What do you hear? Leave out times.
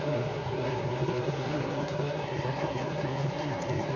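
Steady hum of a nail-desk dust extractor fan, with faint scratchy rubbing as a sponge applicator buffs chameleon chrome pigment onto a cured gel nail tip.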